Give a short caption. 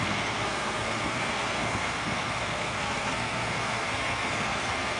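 Utility bucket truck's engine idling steadily.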